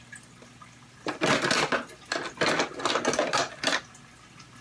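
Plastic makeup containers clattering and knocking together as someone rummages through a pile of makeup: a couple of seconds of irregular rattles starting about a second in.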